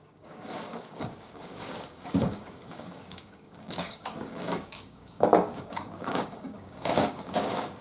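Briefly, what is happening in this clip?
Brown kraft-paper packing being handled and pulled off cartridges over a cardboard box.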